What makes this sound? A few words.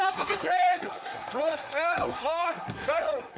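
wrestling slam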